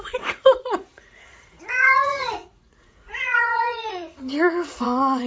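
Wet cat in a bathtub meowing in protest at being bathed: long, drawn-out yowls that sound almost like words, each rising then falling in pitch. There are three of them, after a short burst of noise near the start.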